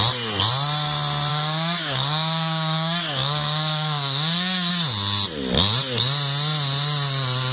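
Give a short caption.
New West 628 two-stroke petrol chainsaw cutting into the trunk of a lamtoro (leucaena) tree, the engine running at high speed. Its pitch sags and recovers again and again as the chain bites into the wood, with two deeper dips later on, over a steady high whine.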